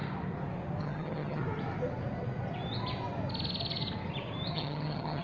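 Birds calling, a buzzy trill followed by a few short rising chirps, the phrase heard twice over a steady low rumble.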